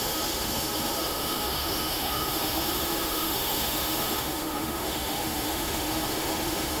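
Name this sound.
CNC router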